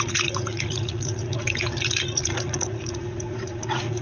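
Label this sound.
dripping water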